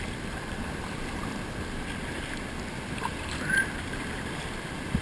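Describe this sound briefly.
Steady rush and lapping of river water around a whitewater kayak as it is paddled.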